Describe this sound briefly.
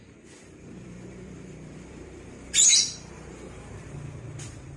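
Lovebird giving two short, shrill chirps.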